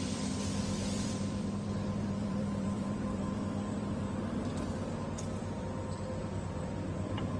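Steady machine hum in a CNC router workshop, with several held low tones under an even noise.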